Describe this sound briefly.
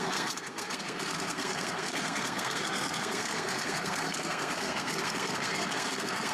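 Cessna FR172H Reims Rocket's piston engine running steadily at idle ahead of taxi and take-off.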